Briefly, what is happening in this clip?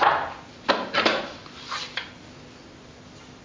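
Thermomix TM5 stainless-steel mixing bowl being handled as dough is scraped out with its spatula.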